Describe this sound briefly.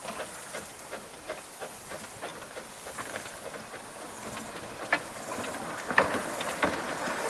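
Hunslet 0-4-0 saddle-tank steam locomotive 'Holy War' running slowly toward the listener: a steady steam hiss that grows louder as it approaches. Irregular sharp clicks and knocks come from the wheels over rail joints and points.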